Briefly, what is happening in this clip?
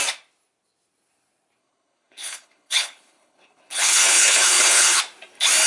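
Milwaukee Fuel cordless drill spinning a reaming bit under light pressure, cutting into a metal part. It runs in bursts.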